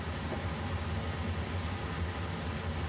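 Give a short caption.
Ground pork sautéing in a nonstick skillet, a steady sizzle as it is stirred with a wooden spatula, over a constant low hum.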